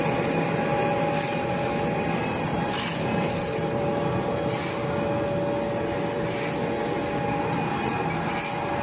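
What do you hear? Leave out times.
Wood and rice husk pellet mill running under load, pressing husk into pellets.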